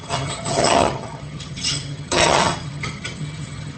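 Metallic clinks and clatter of tools and bicycle parts being handled while working on a mountain bike's crankset: a few short knocks and scrapes, the loudest about two and a half seconds in.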